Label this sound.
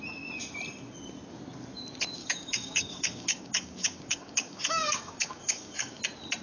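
chicken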